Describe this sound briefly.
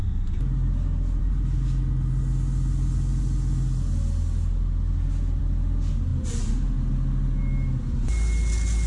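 Heavy machinery running with a loud, steady low engine rumble from a shrimp trawler's trawl winch and other heavy equipment.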